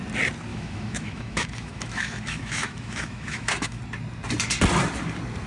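HVAC unit running with a steady low hum; its belt-driven blower is turned by a three-phase motor running backwards. Handling knocks and scrapes come on top, the loudest about five seconds in.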